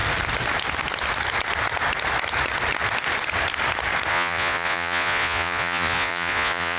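Audience applauding: many hands clapping in a dense, even patter that holds at a steady level.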